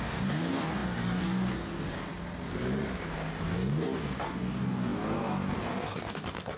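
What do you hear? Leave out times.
BMW M cars' engines and exhausts revving and accelerating, the engine pitch climbing and falling several times.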